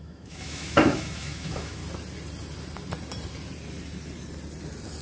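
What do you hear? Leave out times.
A pot of coconut milk coming to the boil on a gas stove, hissing steadily as it is stirred with a wooden spoon.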